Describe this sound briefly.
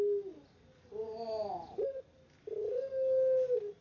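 Caged ringneck (Barbary) dove, a puter of the long-voiced pelung type, cooing.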